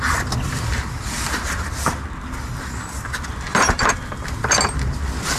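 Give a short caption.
Metal hand tools and parts clinking and knocking during work on a car's front hub.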